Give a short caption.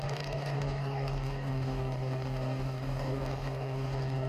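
Racing go-kart engine running at speed, heard from the kart itself.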